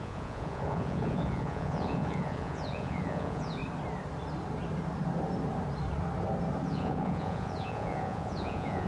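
Steady low rumble of distant traffic. Above it, small birds give faint, short, high chirps that fall in pitch, repeating about once or twice a second from about a second in.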